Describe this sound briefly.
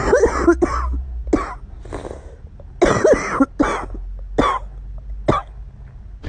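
A person's voice making a series of short coughs and throat-clearing noises, with other brief vocal sounds between them.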